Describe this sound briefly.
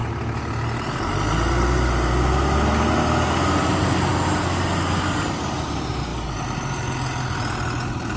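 Heavy diesel engines of a JCB tracked excavator and a Tata tipper truck running steadily.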